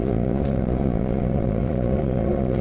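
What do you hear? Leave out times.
Inside a LiAZ-5292.65 city bus under way: steady engine drone with road rumble.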